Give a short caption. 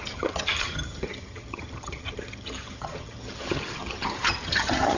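People eating close to the microphone: chewing and slurping pollack stew, with irregular sharp clicks of metal chopsticks and spoons against bowls and dishes.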